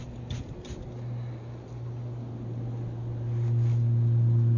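A motor drones steadily, swelling louder about three and a half seconds in. In the first second a hand-held trigger spray bottle gives a few quick squirts, misting bean flowers.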